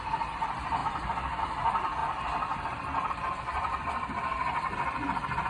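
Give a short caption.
HO scale model steam locomotive and passenger train running along the track toward the listener: a steady motor whine with a fast, fine rattle of wheels on rail.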